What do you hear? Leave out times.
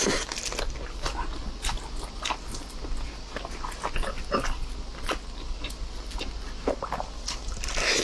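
Close-miked eating: biting into and chewing glazed pork belly, with many short mouth clicks and smacks and a few louder bites.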